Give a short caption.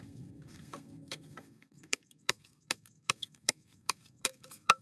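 Machete chopping green bamboo.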